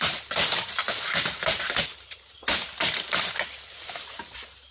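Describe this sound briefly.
Machete chopping bamboo: runs of sharp, quick strikes on the stems.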